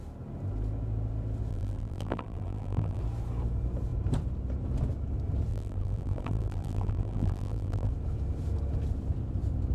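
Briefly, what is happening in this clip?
Car driving up a snow-covered dirt track, heard from inside the cabin.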